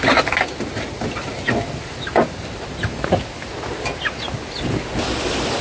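The tail of a chicken's clucking call right at the start, then sparse short knocks and snaps with a few brief, faint high chirps around four seconds in. From about five seconds in, a steady faint outdoor hiss.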